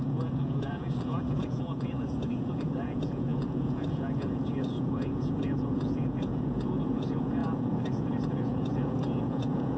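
Steady low drone of a car being driven: engine and tyre noise heard from inside the cabin.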